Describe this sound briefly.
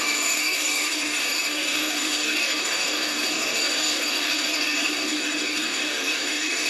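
Bandsaw running steadily while its blade cuts through two taped-together sheets of quarter-inch black HDPE plastic, a soft material that cuts easily. It is a continuous even hum with several steady tones throughout.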